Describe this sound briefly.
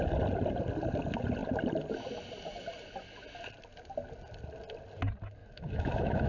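Scuba divers breathing through regulators underwater.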